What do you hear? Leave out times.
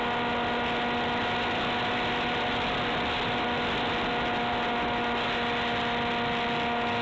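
Electric motor and pusher propeller of a ParkZone F-27B Stryker RC flying wing in flight, picked up by a camera taped to the airframe: a loud, steady whine at one pitch over a hiss.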